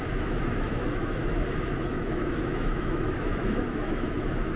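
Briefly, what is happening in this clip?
Daejeon Metro Line 1 subway train running: a steady rumble and rush of wheels and motors, with a faint steady whine, and no let-up.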